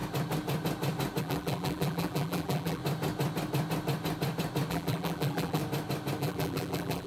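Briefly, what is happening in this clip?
CNY E960 computerized embroidery machine stitching a design: the needle bar running at a steady, rapid, even rhythm.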